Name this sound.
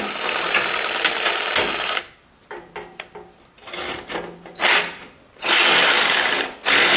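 angle grinder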